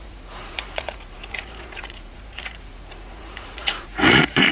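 A few faint computer keyboard and mouse clicks, then about four seconds in a short, loud, wordless vocal noise from a man in three quick bursts, the last one falling in pitch.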